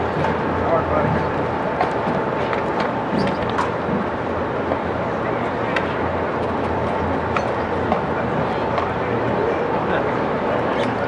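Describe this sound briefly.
A large aircraft flying over: a steady drone of engine noise with a faint held whine, under murmured voices.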